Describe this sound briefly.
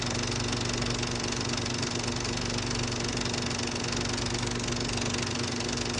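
Film projector running with a steady motor whir and a fast, even clatter.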